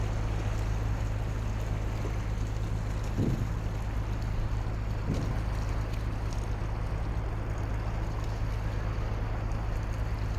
Veerweg, Bronkhorst, Netherlands - Bronkhorst Veerpont
Tugboat, Ferry, distant road traffic with siren in distance.
Soundfield Microphone, Stereo decode.